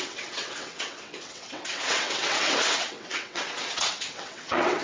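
Paper being handled and crinkled, a dry rustling with fine crackles that is loudest about halfway through. A short, sharp, louder sound comes near the end.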